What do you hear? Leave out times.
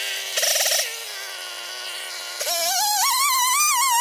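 Stihl two-stroke chainsaw running, cutting a piece off a big log: a steady buzz, with repeated louder revs where the pitch rises and wavers, most in the latter part.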